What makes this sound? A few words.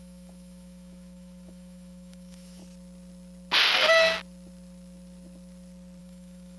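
hum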